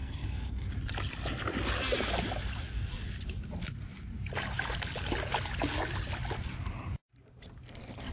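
Steady low rumble of wind and water lapping around a small jon boat, broken by two sharp clicks, the second louder. The sound cuts out for a moment near the end.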